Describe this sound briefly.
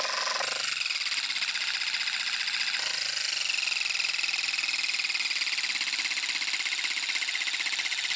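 12-volt car tyre-inflator compressor switched on and running steadily, its electric motor driving the piston as it pumps air into a pressure gauge. This is a test run after the piston repair, and it is pumping again.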